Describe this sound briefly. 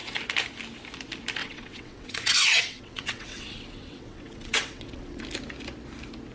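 Thermal label printer printing a shipping label.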